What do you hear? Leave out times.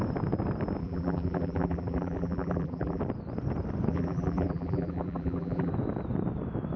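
Wind and road rumble from a car driving at speed, heard from inside the car.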